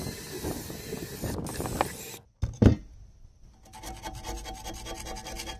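Drill spinning a rust-removing wheel against a rusty cast iron stove door frame, stopping about two seconds in. A sharp knock follows, then a screwdriver scraping rust out of the frame's grooves in quick strokes.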